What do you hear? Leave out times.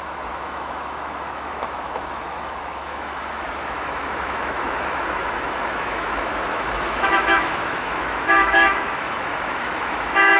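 Street traffic running steadily.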